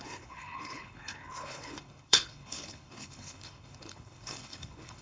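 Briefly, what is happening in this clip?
Forks and spoons clinking and scraping on a plate during a meal of fried noodles, with sharp knocks of metal on the plate now and then.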